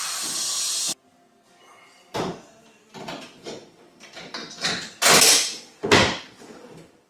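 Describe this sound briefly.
Cordless impact driver driving screws into kitchen cabinet units in a string of short bursts.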